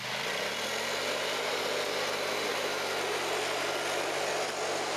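A motor or engine spinning up, its pitch rising over about the first second, then running steadily with a loud rushing noise.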